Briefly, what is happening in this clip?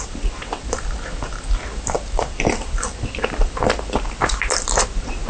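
A person biting and chewing cinnamon rolls.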